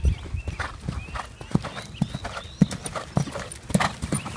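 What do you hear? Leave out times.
Hoofbeats of a grey horse cantering over sand arena footing as it rides a jump course: a run of dull thuds.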